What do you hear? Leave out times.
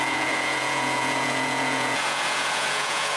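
Orange corded jigsaw running and cutting a curved notch through a wooden cabinet board.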